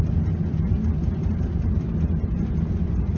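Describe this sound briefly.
A vehicle driving along a road: a steady low rumble of engine and tyre noise that does not change.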